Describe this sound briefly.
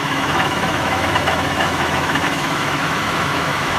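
SORALUCE Soramill SL 4000 3-axis CNC milling machine running a cut: a steady whine from the spindle and drives over a noisy cutting hiss.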